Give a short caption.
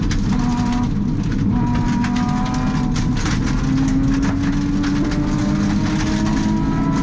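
Subaru rally car's engine heard from inside the cabin at full throttle, its revs climbing through the gears again and again with a brief dip at each upshift. Steady tyre and gravel road noise runs underneath.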